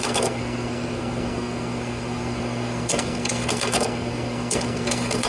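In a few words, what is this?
camera shutter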